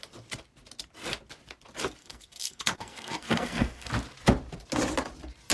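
A cardboard carton being unpacked by hand: packing tape tearing off the top, then cardboard flaps and an inner box rustling and scraping, with plastic wrap crinkling. The sound is a run of irregular rustles and short scrapes.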